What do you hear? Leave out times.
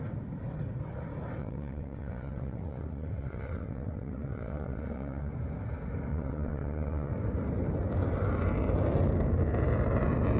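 F-16 fighter jet's engine noise as it climbs away after takeoff.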